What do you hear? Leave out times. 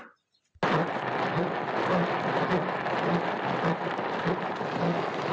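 Food chopper running on carrot pieces.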